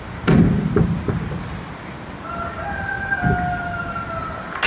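A hard knock about half a second in, followed by a few lighter knocks, as the wooden 4x4 post is set against the steel corner of the shipping container. In the middle, a distant rooster crows once in a drawn-out call.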